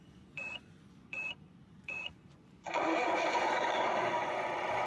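The Tamiya Grand Hauler R/C semi's onboard sound unit playing its engine-start sequence: four short beeps about three-quarters of a second apart, then a loud simulated truck engine starting about three seconds in and running steadily.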